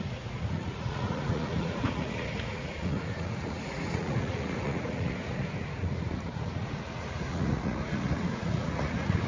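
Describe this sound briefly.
Surf washing onto a sandy beach, rising and falling, with wind buffeting the microphone.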